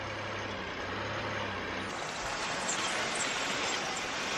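Vehicle engine and winch running under load as a bogged vehicle is winched slowly out of soft sand; a steady mechanical noise that swells slightly about three seconds in.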